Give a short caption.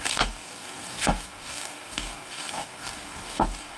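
Wooden spoon stirring and mashing a wet ground-pork mixture in a bowl, with irregular knocks and taps of the spoon against the bowl.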